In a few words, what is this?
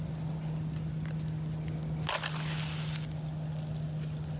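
match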